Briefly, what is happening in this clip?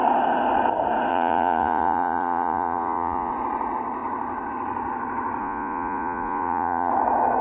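A 1:12 scale RC ZIL-131 truck model running.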